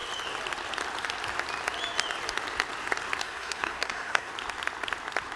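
Audience applause: many hands clapping at once in a dense, irregular patter.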